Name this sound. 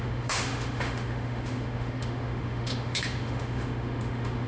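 propane torch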